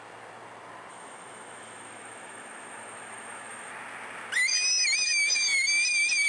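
A child's high-pitched squeal, wavering and held for about two seconds, starting suddenly near the end. Before it there is only a faint hiss that grows slowly louder.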